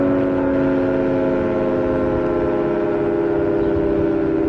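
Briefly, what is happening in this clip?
Federal Signal 3T22 three-tone outdoor warning siren winding down: its chord of tones slowly falls in pitch and fades a little.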